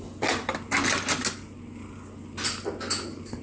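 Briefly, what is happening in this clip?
Light handling clicks and taps, scattered.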